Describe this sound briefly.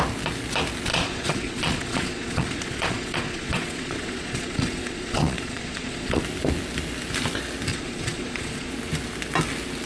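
A spatula stirring and scraping rice and vegetables around a nonstick wok, with irregular taps against the pan over a faint steady sizzle of frying.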